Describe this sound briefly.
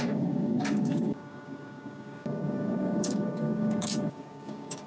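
Sharp metal clicks and clinks of hand work on a lathe's four-way tool post and compound slide with a small wrench, several times over.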